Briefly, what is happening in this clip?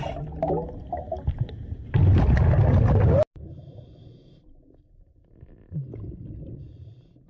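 Muffled underwater sound picked up by a diving camera: low gurgling rumble with wavering, swooping tones.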